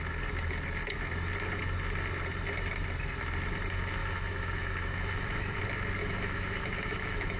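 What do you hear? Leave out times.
All-terrain vehicle engine running steadily, with scattered sharp clicks and knocks from the machine jolting over a rocky, root-covered trail.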